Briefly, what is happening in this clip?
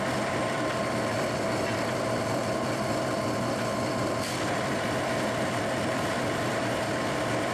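Metal lathe running in back gear under power feed while a bump-type knurler's two rolls press into a spinning aluminum bar: a loud, steady, noisy gear whine with a constant pitch.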